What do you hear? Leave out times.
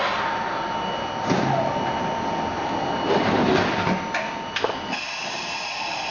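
The inside of an R42 subway car at a station: a steady hum with clanks and knocks as the doors close.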